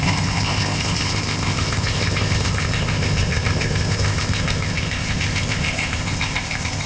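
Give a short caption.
A 1962 Ford Country Sedan station wagon's engine idling steadily.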